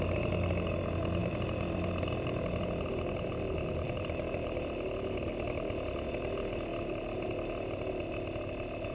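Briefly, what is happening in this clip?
1977 Puch Pinto moped's 49cc two-stroke single-cylinder engine idling steadily.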